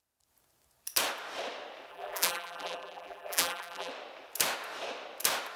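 M1895 Nagant revolver firing 7.62×38mmR military surplus rounds double action with its heavy trigger: six shots roughly a second apart, starting about a second in, each trailing off in a ringing echo.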